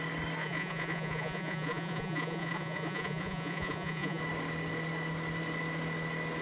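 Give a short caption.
Motorboat engine running at a steady, unchanging pitch while the boat travels at speed, with water rushing along the hull.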